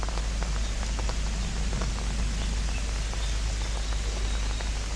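Steady rain falling, with scattered drops ticking sharply close to the microphone over a constant low rumble.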